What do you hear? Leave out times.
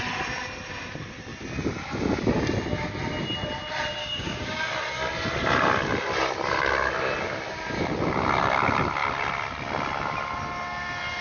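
SAB Goblin 700 Competition electric radio-controlled helicopter flying, its rotor blades and motor making a whine whose pitch rises and falls as it manoeuvres.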